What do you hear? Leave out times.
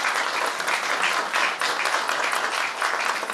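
Audience applauding.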